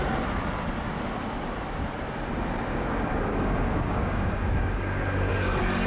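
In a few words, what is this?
traffic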